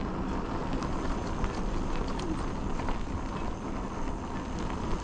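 Steady rush of an e-bike riding through the rain on a wet paved path: tyres on wet pavement and wind, with scattered faint ticks.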